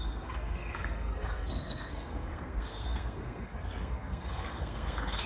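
Common buzzard calling: a high mewing cry that slides downward near the start, followed by several short, high chirps.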